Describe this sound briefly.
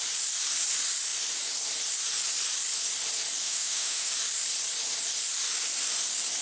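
Spray gun spraying flat clear coat.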